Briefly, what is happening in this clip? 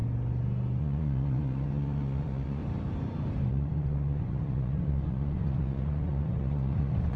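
A 1999 Chevrolet Silverado's 5.3L LM7 V8 exhaust droning inside the cab at a steady cruise through Cherry Bomb Extreme mufflers.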